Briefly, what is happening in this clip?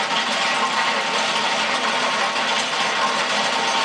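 Simex T600 planer attachment on a Mustang 2076 turbo skid steer, its cutting drum grinding a trench through concrete with the skid steer's engine running hard. A continuous, steady grinding over the engine, with no pauses.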